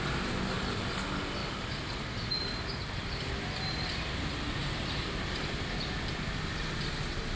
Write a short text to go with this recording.
At the station exit, Bird calls, Traffic Sound, Binaural recordings, Sony PCM D50 + Soundman OKM II